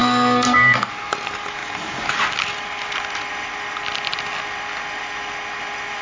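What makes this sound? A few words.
3D printer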